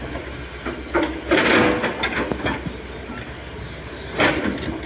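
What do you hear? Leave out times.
Tata Hitachi 210 LCH tracked excavator's diesel engine running steadily under load, with a faint whine from its hydraulics. Several loud, sudden bursts of noise break over it.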